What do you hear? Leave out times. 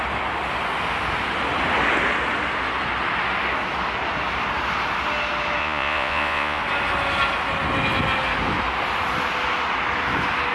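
Steady motorway traffic noise: tyres and engines of lorries and cars passing at speed.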